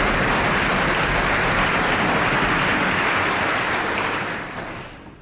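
Concert hall audience applauding, a dense steady clapping that fades and dies away near the end.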